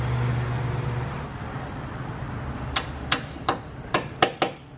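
A hand wrench works a brake line fitting at a brake caliper, giving seven sharp metal clicks spread over about two seconds. A steady low hum fades out before the clicks begin.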